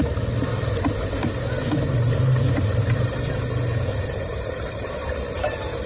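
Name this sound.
knife chopping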